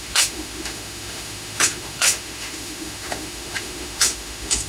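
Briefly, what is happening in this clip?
Rubber slide sandals slapping on concrete steps during repeated step-ups and step-downs.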